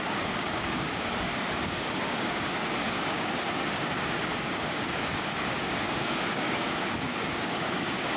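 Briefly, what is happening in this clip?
Burney Falls waterfall pouring into its plunge pool: a loud, steady rush of falling water.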